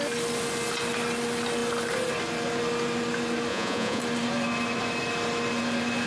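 A steady motor drone of firefighting equipment on a fireground, under a hissing background, with a few sharp cracks. The drone fades out near the end.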